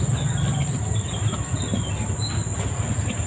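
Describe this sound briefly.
Insects trilling in dense garden vegetation: one steady, unbroken high-pitched drone.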